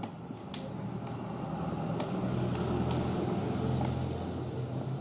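A steady motor hum that swells over the first couple of seconds and then holds, with scattered sharp clicks on top.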